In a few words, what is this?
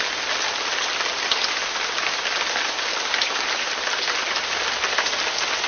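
thunderstorm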